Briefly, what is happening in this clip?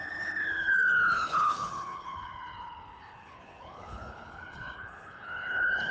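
Several police car sirens wailing at once, each tone slowly rising and falling and overlapping the others, with a lower-pitched tone sliding down beneath them.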